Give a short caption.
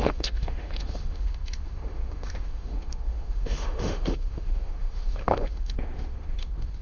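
Mouth sounds of a person sipping a hot coffee drink from a paper cup: several slurping sips, swallows and lip clicks, over a steady low hum.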